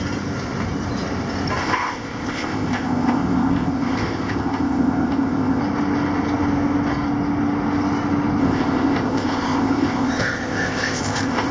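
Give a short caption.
Demolition excavators, a Hitachi 250 and a JCB, running steadily.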